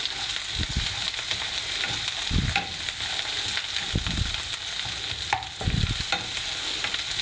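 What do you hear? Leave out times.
Ground onion-and-coconut masala frying in oil in a non-stick pan, sizzling steadily while a wooden spatula stirs and scrapes through it.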